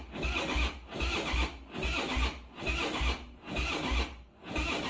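Harley-Davidson V-twin's electric starter cranking the engine slowly, labouring in a heavy heave about once a second with a deep double thump in each, and the engine never firing. This is the sign of a flat motorcycle battery.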